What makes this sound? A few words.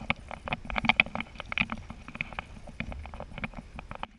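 rigging hardware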